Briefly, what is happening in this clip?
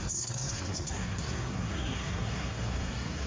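Steady outdoor background noise.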